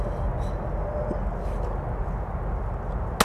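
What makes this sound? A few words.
pistol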